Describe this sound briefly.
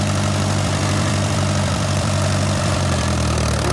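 Allis-Chalmers WD tractor's four-cylinder engine running steadily as the tractor is driven.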